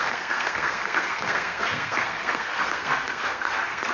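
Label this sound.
applause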